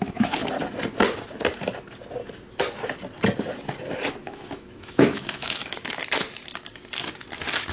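A small cardboard box being handled and opened, with packaging crinkling and rustling and irregular knocks and scrapes as a cased trading card is taken out; the sharpest knock comes a little past halfway.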